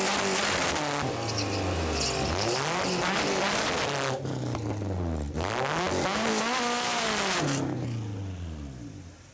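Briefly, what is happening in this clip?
Ford Mustang LX Fox-body doing a burnout.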